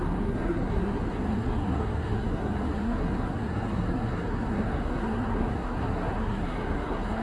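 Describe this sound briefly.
Steady road and engine noise of a car cruising at highway speed, heard from inside the cabin: tyre rumble and hiss with a low engine drone.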